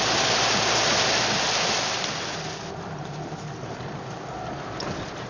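Heavy rain pelting the roof and windscreen of a Holden Rodeo 4WD, heard from inside the cab while it drives in the downpour. About two to three seconds in, this gives way to a much quieter steady running noise of the vehicle.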